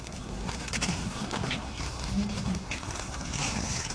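Inline skate wheels rolling over rough asphalt: a steady gritty rumble with scattered clicks and short scrapes.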